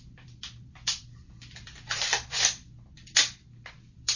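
Smith & Wesson AR-15's action worked by hand as a function check: a series of about seven sharp metallic clacks and clicks from the bolt, charging handle and trigger, the loudest a little after three seconds in.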